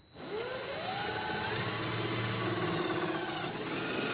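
Cordless drill running under load: its motor whine climbs in pitch over the first second or so, then holds steady, with a thin high whine over it.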